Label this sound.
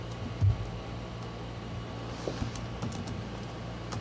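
keyboard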